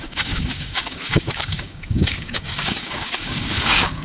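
Rustling and crinkling of a thin protective wrap as it is pulled off a boxed speaker, with scattered small crackles and clicks.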